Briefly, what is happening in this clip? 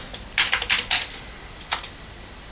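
Keystrokes on a Commodore 128 keyboard: about eight unevenly spaced key presses.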